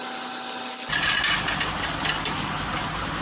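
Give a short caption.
Kitchen handling noises while cooking in a nonstick pan: scattered light clicks and taps of a sauce bottle, measuring spoon and wooden spoon against the pan.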